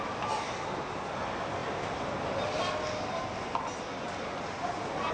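Loud, steady background din of a busy shop, with indistinct voices in it. A single sharp click comes about three and a half seconds in.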